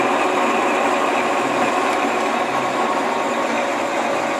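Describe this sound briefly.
TV-4 "Shkolnik" school lathe running steadily, a continuous machine hum with several held whining tones.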